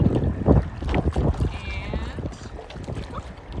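Wind buffeting the microphone over water sloshing and splashing around a person wading in a lake, loudest in the first second and a half.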